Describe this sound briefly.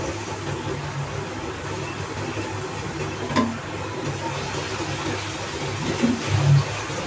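Puris deep-frying in hot oil: a steady sizzle of the oil, with a few light clicks of the wire frying spoon against the pan as they are pressed and turned.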